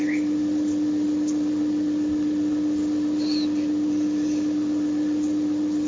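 A steady hum at one pitch, with faint rustling and a few light clicks from a steel crochet hook working cotton thread.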